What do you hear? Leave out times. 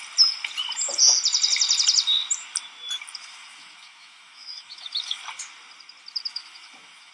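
Wild birds chirping and calling.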